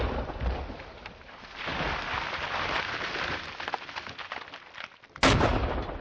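Two loud shotgun blasts about five and a half seconds apart, the first cutting in suddenly out of silence, with a rushing noise between them as the plastic bucket target is blown apart.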